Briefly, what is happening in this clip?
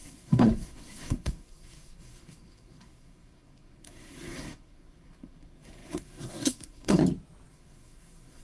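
A cardboard shipping box being handled and opened: scattered knocks and scraping cardboard.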